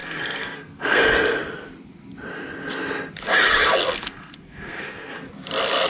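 A man breathing hard from the strain of fighting a big catfish on rod and reel: three long, heavy breaths about two and a half seconds apart.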